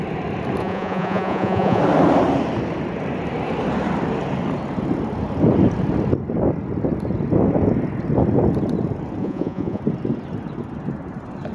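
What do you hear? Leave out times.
Wind buffeting the microphone, mixed with tyre and road noise from a moving e-bike.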